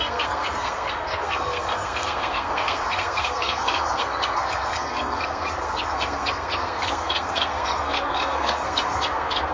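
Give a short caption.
Eurasian reed warbler singing.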